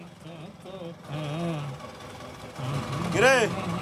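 A motor scooter's engine running at idle under voices, with one loud drawn-out voice call rising and falling in pitch near the end.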